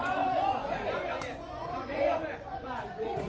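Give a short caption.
Crowd chatter: many spectators' voices talking and calling over one another, with a few short sharp knocks.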